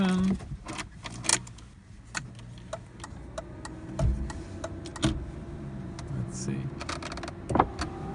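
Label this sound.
car wipers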